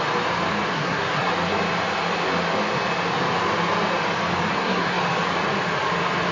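Handheld hair dryer running steadily, blowing air onto the hair.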